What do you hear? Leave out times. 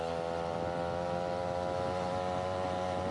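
Small 63cc (71cc) Huasheng two-stroke engine of a China Ped X5 stand-up scooter running on the move.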